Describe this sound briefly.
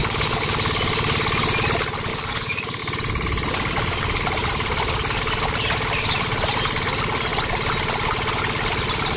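Small engine of a miniature diesel-engine water pump model running steadily with a rapid chugging knock.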